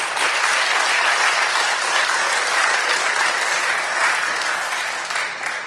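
Applause from the members of parliament, dense and steady, fading away over the last second or so.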